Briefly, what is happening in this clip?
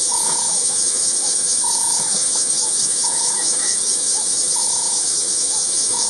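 Steady, high-pitched chorus of insects trilling in dry grass, faintly pulsing.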